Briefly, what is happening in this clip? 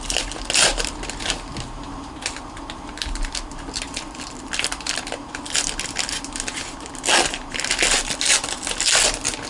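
Foil wrappers of Panini Donruss basketball card packs being torn open and crinkled by hand, in short, irregular crackling bursts.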